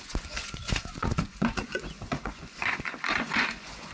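A goat's hooves knock and scuff over leaf litter and onto a wooden milking stand as it climbs up. There is a short flurry of louder scraping about three seconds in.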